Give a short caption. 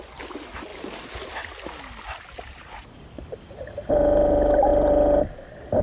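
Small electric thruster motors of a homemade ROV running underwater, a steady hum of stacked tones.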